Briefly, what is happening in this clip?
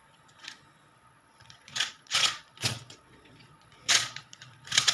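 Layers of a plastic 5x5 puzzle cube turned rapidly by hand.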